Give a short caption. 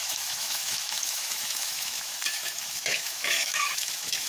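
Masala-coated jackfruit pieces deep-frying in hot oil in a kadai: a few light clicks.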